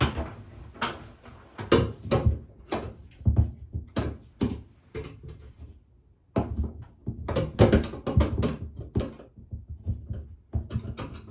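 Old sheet-metal bathroom exhaust fan housing being pried and worked loose from the ceiling with a screwdriver: irregular metallic knocks, rattles and scrapes, pausing briefly about five and a half seconds in before starting again.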